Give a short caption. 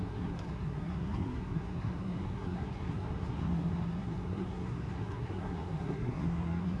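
Cabin drone of a Bombardier Q400 turboprop in flight, heard from inside the cabin: the steady running of its engines and six-bladed propellers, with a strong, even low hum over a broad rush of noise.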